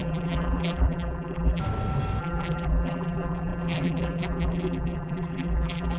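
Empty covered grain hopper cars of a freight train rolling past close by: a steady rumble of wheels on rail with a clicking over the joints, and a brief steady whine about two seconds in.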